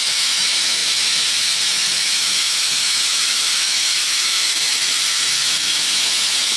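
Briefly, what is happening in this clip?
K'nex ball machine's motorised chain lift and needle lift running together: a steady mechanical whirring hiss.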